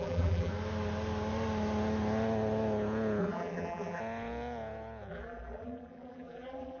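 Rally car's engine pulling hard from a standing start, its pitch climbing, then dipping and rising again at gear changes. The engine grows quieter as the car accelerates away.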